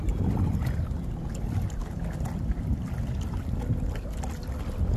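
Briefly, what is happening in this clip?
A small inflatable boat under way, pushed by a 12V electric outboard: a steady low rumble of wind on the microphone and water washing against the hull.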